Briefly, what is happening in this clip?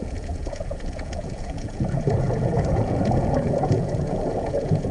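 Underwater, a scuba diver's breathing.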